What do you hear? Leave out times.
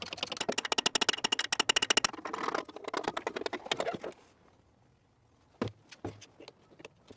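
Hand tools working on the metal of an old car's engine bay: scraping, clicking and tapping in quick runs broken by short pauses.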